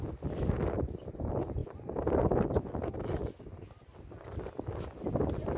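Handling noise on a phone microphone: irregular rubbing and rustling that swells and fades in waves as the phone is moved around.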